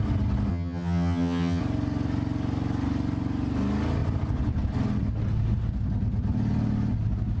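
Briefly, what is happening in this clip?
Squarebody Chevy pickup's engine revving hard during doughnuts on grass.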